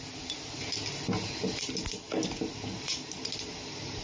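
A handful of sharp, scattered clicks and light metallic clinks in a steel pressure cooker holding mustard seeds in hot oil, as asafoetida is added to the tempering, with a faint sizzle underneath.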